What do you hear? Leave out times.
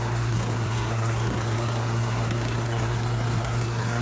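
Old tractor's engine running steadily, close and loud from the driver's seat.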